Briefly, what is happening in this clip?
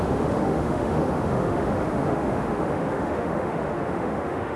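Shallow sea waves washing in over wet sand, with wind on the microphone.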